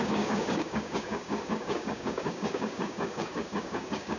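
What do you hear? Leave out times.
Dubbed sound of a steam locomotive hauling a train at a steady pace, with a regular beat of exhaust chuffs and wheels clicking over rail joints.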